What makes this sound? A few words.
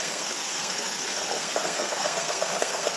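ambient noise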